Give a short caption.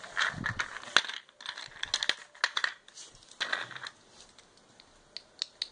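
Handling noise: irregular clicks, taps and scraping rustles of objects being moved close to the microphone.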